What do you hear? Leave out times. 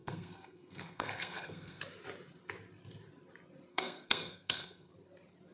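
Steel spoon stirring and scraping a wet grated mixture in a bowl, in quick uneven strokes, followed later by three sharp clicks of the spoon against the bowl, the loudest sounds.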